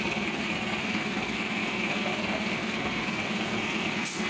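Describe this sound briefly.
Steady mechanical hum with a constant airy hiss as a tire is inflated through a dial-gauge air inflator.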